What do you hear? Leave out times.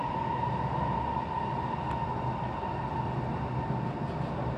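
Inside an SMRT C151 metro train car running at speed: steady wheel-on-rail rumble with a faint steady hum above it.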